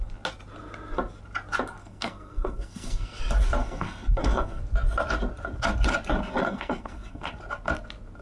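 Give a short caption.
Clamps being put on and tightened around a freshly glued wooden half-lap frame: irregular clicks, knocks and clatter of the clamps against the wood.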